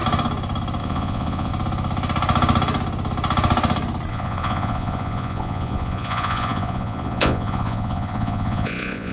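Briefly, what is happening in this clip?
Mini excavator's small engine running with a rattly beat.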